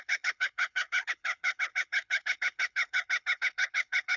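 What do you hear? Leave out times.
Red junglefowl call, used as a lure for wild junglefowl: a few rising notes.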